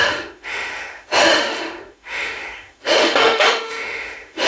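A man breathing hard through the mouth from the exertion of repeated squats: quick, even in-and-out breaths about one a second, the loudest one partly voiced about three seconds in.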